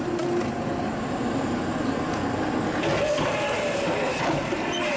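Tomra Uno reverse vending machine taking in a plastic bottle: the bottle rattles on the powered rollers of the intake chamber while the machine's mechanism runs steadily.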